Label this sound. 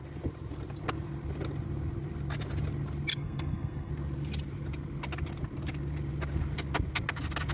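ratchet wrench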